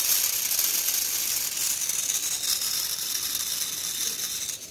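Pull-back spring motor of a plastic toy quad bike running with its wheels spinning freely in the air: a steady gear whirr that slowly fades as the spring unwinds, then stops near the end.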